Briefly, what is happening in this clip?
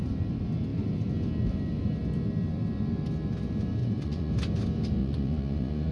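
Boeing 737-800's CFM56-7B turbofan engines at takeoff thrust, heard inside the cabin over the wing: a steady loud roar with droning fan tones.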